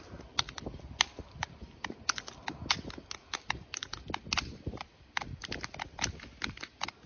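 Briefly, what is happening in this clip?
Sharp body slaps, hand claps and heel stomps of an unarmed exhibition drill team, many quick hits in an uneven rhythm.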